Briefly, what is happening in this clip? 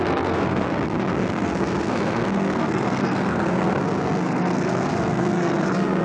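Go-kart engine running at speed through the corners of an indoor track, its pitch rising and falling with the throttle over the steady noise of the drive.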